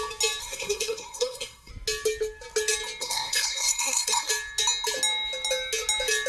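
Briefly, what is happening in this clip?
Several cowbells on grazing cattle clanking irregularly as the cows move about, the bells ringing on overlapping notes.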